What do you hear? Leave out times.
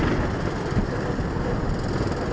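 Onboard sound of a SODI RT8 racing kart at speed: its engine running hard under the rushing noise of wind and the kart on the camera's microphone, loud and continuous.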